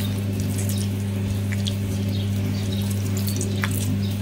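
A spatula stirring a thick, moist chicken, egg and cheese filling in a non-stick frying pan, giving faint scattered ticks and crackles over a steady low hum.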